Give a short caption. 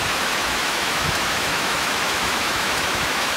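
Steady rain falling, an even hiss with a few scattered drop ticks.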